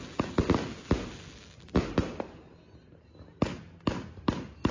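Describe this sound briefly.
Dark Knight 110-shot consumer firework cake firing: a rapid, dense string of sharp shots and aerial bursts with crackle.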